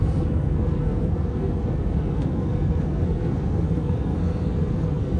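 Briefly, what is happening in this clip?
Cabin noise inside an Airbus A319 on its approach: a steady low rumble of the jet engines and airflow, with a steady hum running through it.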